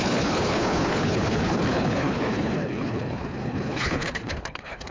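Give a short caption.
Estes B6-4 black-powder model rocket motor igniting, heard through a camera strapped to the rocket's side: a sudden, very loud rushing roar that carries on as air rush during the climb and eases slightly.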